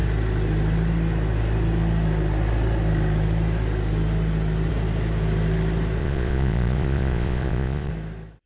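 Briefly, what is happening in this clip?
Log skidder's diesel engine running steadily as the machine drives, heard from the operator's seat.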